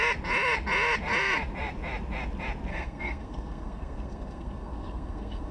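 Mallard-style quacking: a fast, even series of loud, nasal quacks, about two and a half a second, that drops away after about a second and a half into quieter quacks fading out by about three seconds in. A steady low rumble runs underneath.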